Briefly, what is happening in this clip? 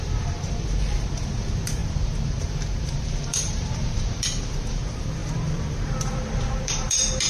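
Metal spoon clinking against a ceramic bowl while stirring chopped cha-om leaves into beaten egg: scattered sharp clicks.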